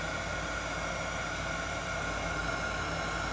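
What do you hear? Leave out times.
Hand-held hot-air blower running steadily: an even rush of air with a constant motor whine.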